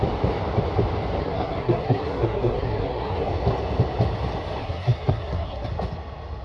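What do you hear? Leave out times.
Railway coaches running past close by, wheels clacking over rail joints in a regular rhythm over a steady rumble.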